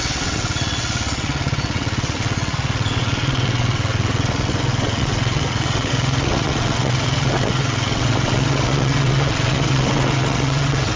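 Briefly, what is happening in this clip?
Motorcycle engine running steadily while the bike is ridden at low speed, heard from the rider's seat.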